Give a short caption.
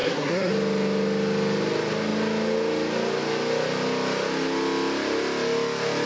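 Chrysler 440 big-block V8 running on an engine dyno under full-throttle load through a sweep test, its revs climbing steadily from about 1,000 to about 5,500 rpm.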